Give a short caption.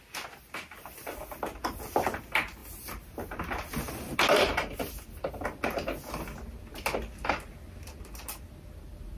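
Household tidying: intermittent rustling and clatter of things being handled and put away.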